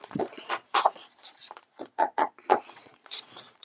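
Handling noise from a glued skirting board being set against the wall, with clamps being handled: a run of irregular knocks, clicks and short scrapes. The loudest knocks come about a second in and between two and three seconds in.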